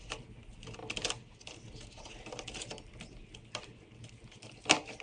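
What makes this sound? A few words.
plastic housing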